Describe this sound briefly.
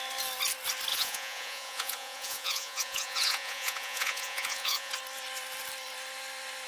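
A handheld power tool's motor running at a steady whine.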